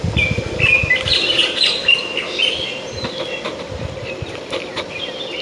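Bird chirps and short whistled calls, many in the first three seconds and sparser after, with a few low thumps in the first second or so.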